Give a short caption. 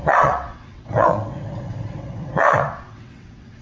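Dog barking at a wolf on the television.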